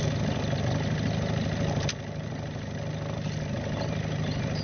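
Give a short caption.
A boat motor running steadily at low speed.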